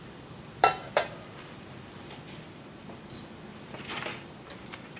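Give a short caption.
Kitchenware clinking.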